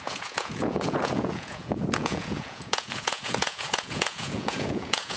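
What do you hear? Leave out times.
Pistol shots fired in a fast, uneven string, some spaced close together and others with short gaps between them.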